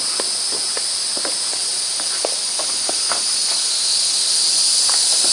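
Steady, high-pitched insect chorus, rising in level toward the end, with faint irregular clicks scattered through it.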